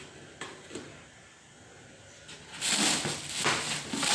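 Plastic being handled: a couple of faint clicks, then from about three seconds in, several loud bursts of crinkling and rustling as a plastic jug and the plastic bag around it are handled.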